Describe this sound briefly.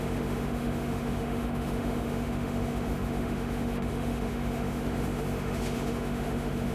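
Steady low background hum made of several fixed tones, unchanging throughout, with no speech.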